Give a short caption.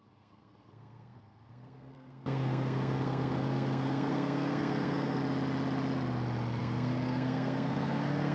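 V8 Land Rover Discovery crawling up a rocky climb on a winch line: a loud, steady, pitched mechanical drone of the driveline under load, wavering a little in pitch.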